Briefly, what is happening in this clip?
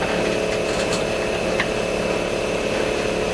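Workshop air compressor running steadily to refill its tank.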